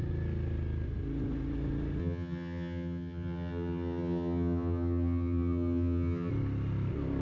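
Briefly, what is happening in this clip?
A vehicle's engine accelerating and easing off again and again.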